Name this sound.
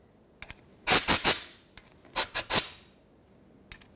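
air blow gun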